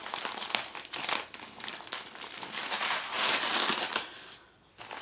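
Wrapping paper crinkling and rustling as hands work at a wrapped present, with a brief pause near the end.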